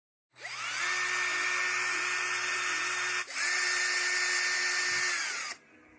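Compact cordless drill spinning up to a steady whine and running for about three seconds. It stops for a moment, then runs again for about two seconds before winding down.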